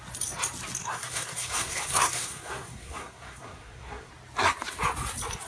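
Dogs panting in quick, even breaths, about two a second, louder near the end.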